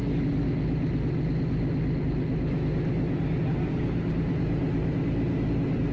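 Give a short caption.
Boat engine running steadily, heard close and loud from on board, with a fast, even low throb and no change in speed.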